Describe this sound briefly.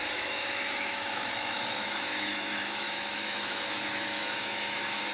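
Cordless 20 V battery pressure-washer gun running continuously, its motor and pump giving a steady whine at constant pitch while the jet sprays into a bucket of water.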